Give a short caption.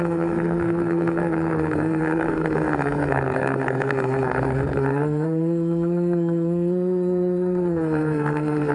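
Electric motors and propellers of a KK-board quadcopter in flight, heard through its onboard camera: a loud, steady hum of several pitches together.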